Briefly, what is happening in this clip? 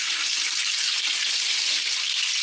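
A few faint clicks.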